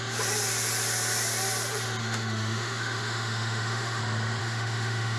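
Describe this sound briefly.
Diesel engine of a Fabtek FT-133 tracked harvester running steadily under load as its processing head works a pine log.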